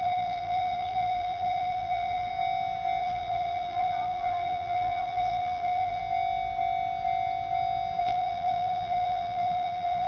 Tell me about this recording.
Railway crossings, Traveling by train, Zoom H2n MS+XY +Sptial Audio